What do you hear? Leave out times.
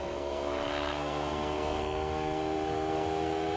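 Honda CBR250RR's 250 cc parallel-twin engine running through an R9 GP SS aftermarket exhaust while being ridden. It holds steady revs whose pitch slowly sags and climbs, with a few brief dips.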